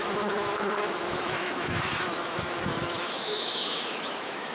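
Honeybees and a bumblebee buzzing as they forage in a peony flower: a steady hum.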